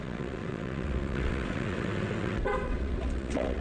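Car engine running low in the alley while a car is being manoeuvred, with a short car horn beep about two and a half seconds in.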